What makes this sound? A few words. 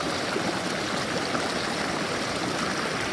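stream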